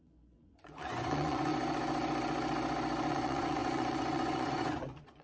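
Bernina electric sewing machine stitching a strip of fabric: it starts about half a second in, runs up to a steady speed for about four seconds, then slows and stops near the end.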